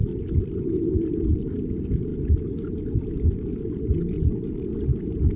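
Muffled underwater-style ambience with no highs, pulsing with a low double thump about once a second like a heartbeat. A held whale-like call rises and ends just after the start, and a fainter wavering one comes about half a second in.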